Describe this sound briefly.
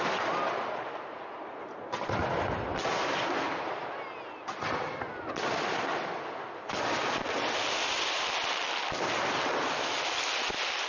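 Fireworks display.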